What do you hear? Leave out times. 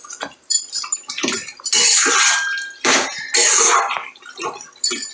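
A steel spoon stirring chicken pieces through thick, wet masala in a steel pot: a series of short, irregular wet scraping strokes with brief pauses between them.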